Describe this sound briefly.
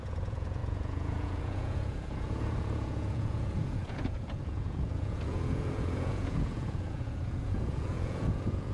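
A motorcycle's engine runs close to the microphone while the bike is ridden at low speed.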